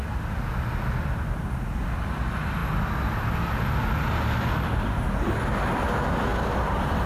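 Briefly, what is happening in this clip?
A vehicle passing.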